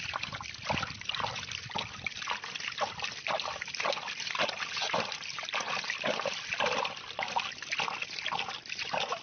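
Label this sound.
water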